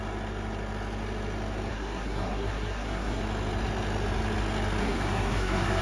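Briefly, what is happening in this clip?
Massey Ferguson 385 tractor's diesel engine running steadily as it pulls a cultivator and levelling plank through a flooded, muddy field.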